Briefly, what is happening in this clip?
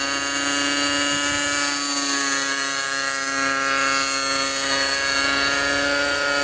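Hawkpro 32 radio-controlled model helicopter in flight. Its engine and rotors run as a steady tone whose pitch rises and falls slightly as it manoeuvres.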